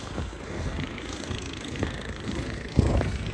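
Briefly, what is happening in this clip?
Strong wind blowing in a snowstorm, buffeting the microphone with a low, uneven rumble.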